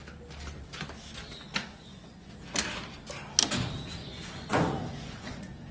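Knocks, clicks and rattles of a wire-mesh cage as a civet scrambles and jumps about inside it, its feet and claws striking the mesh. Four louder knocks stand out over the smaller clicks, in the middle of the stretch.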